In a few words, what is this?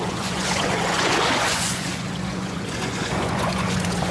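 water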